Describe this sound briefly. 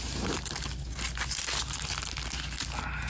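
Plastic-sleeved cardboard sticker packs being handled and shuffled together, making an irregular run of crinkling and rustling with small clicks.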